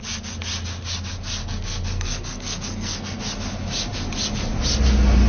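Hand trigger spray bottle squeezed rapidly, misting water onto a car's waxed paint in quick hissing squirts, about four or five a second. A low rumble swells near the end.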